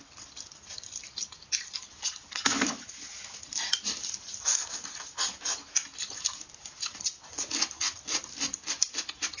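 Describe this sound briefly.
Close eating sounds of someone gnawing braised meat off the bone: chewing with many small wet clicks and lip smacks throughout.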